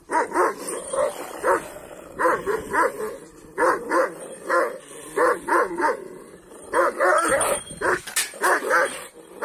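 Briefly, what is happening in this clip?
Kangal shepherd dogs barking at each other, in quick runs of several barks with short gaps between.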